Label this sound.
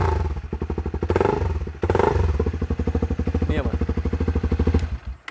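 motorcycle engine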